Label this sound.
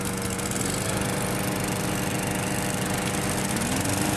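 lawn mower engine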